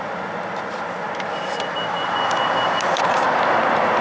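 Street traffic noise that swells from about halfway through, with one steady high-pitched tone held for about a second and a half in the middle and a few sharp clicks, the loudest two close together about three seconds in.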